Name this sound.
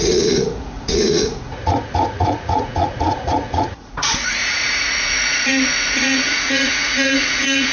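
file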